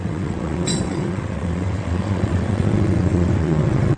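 Steady low engine rumble of a workshop, with one ringing metal clink about a second in as metal parts are handled at the scooter's CVT.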